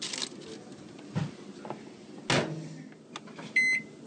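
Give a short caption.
Microwave oven.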